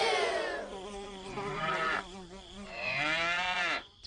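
Cow mooing, about three moos: one at the start that falls in pitch, a short one about halfway, and a longer one near the end that rises and then falls.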